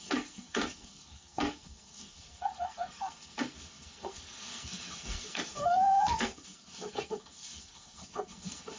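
Domestic hens clucking, with a short run of clucks about two and a half seconds in and a louder rising call about six seconds in. Several sharp knocks and clicks are heard throughout.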